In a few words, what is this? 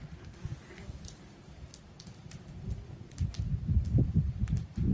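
footsteps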